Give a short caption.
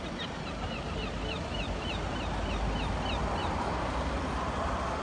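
Steady outdoor rumble and hiss of wind and traffic.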